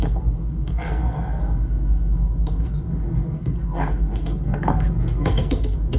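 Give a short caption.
Typing on a computer keyboard: irregular keystrokes in short runs and pauses, over a steady low hum.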